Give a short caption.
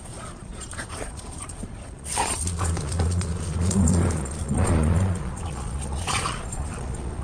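Two dogs play-fighting, with play growls, yips and scuffling.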